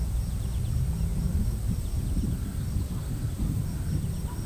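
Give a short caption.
Outdoor nature ambience.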